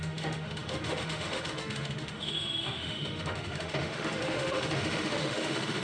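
Sewing machine running steadily, its needle making a rapid, even clatter as it stitches a seam through cotton fabric.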